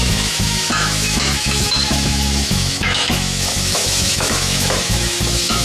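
Cauliflower pieces sizzling as they roast in a stainless steel pot, stirred and scraped around with a wooden spoon in quick, repeated strokes, over a steady low hum.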